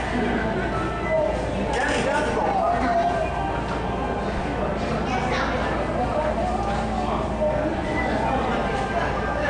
Zuoying District, Kaohsiung - inside the Trains
from Kaohsiung Arena Station to Ecological District Station, Sony ECM-MS907, Sony Hi-MD MZ-RH1
左營區 (Zuoying), 高雄市 (Kaohsiung City), 中華民國